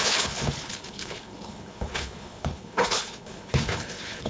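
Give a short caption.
A silicone spatula stirring and scraping a cauliflower, aubergine and spinach mixture in a metal frying pan, with frequent soft clicks and taps against the pan and the squish of the vegetables.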